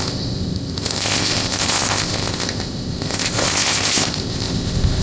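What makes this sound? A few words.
plastic bag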